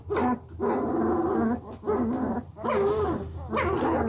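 Very young Bernese Mountain Dog puppy whining and squealing in a string of short cries, about one a second, while being handled.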